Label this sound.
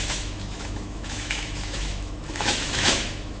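plastic wrap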